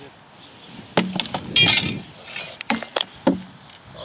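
Swords striking shields in a sparring bout: about six sharp knocks in the last three seconds, one near the middle followed by a brief ringing.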